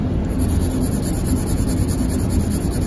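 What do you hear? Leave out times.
A 2B graphite pencil shading on paper: a soft, steady scratching of quick back-and-forth strokes laying down an even tone across a value strip.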